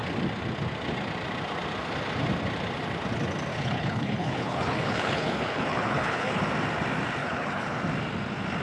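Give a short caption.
A John Deere 6105E tractor's four-cylinder turbo diesel engine running steadily as the tractor is driven.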